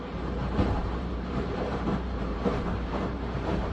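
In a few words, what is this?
microwave oven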